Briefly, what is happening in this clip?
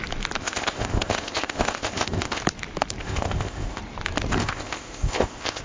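Rain falling, with drops clicking and tapping irregularly close to the microphone over a steady hiss, and gusty wind rumbling on the microphone.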